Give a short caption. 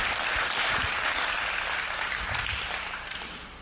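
Congregation applauding faintly.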